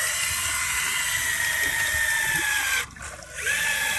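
A fishing reel winding in line from depth: a steady whirr with a faint whine that sinks slightly in pitch. It stops briefly about three seconds in, then starts again.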